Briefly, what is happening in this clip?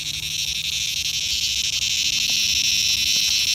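A single cicada buzzing loudly and steadily at a high pitch.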